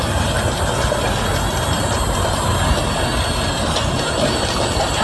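Toy Disney monorail trains running on a plastic beamway: a steady small-motor whir with a few light clicks.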